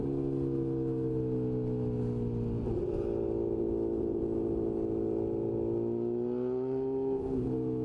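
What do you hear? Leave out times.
Honda CB1000 inline-four motorcycle engine under way: the pitch climbs under throttle and drops sharply at each gear change.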